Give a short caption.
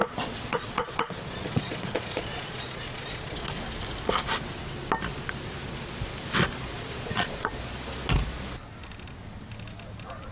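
Knife chopping on a board.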